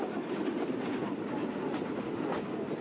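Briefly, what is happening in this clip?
Vintage passenger carriages of a steam-hauled train running, heard from an open carriage window: a steady rumble of wheels on the rails with clickety-clack.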